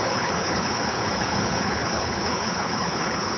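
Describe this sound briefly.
Steady chorus of field crickets, one continuous high-pitched trill without a break, over a steady low background noise.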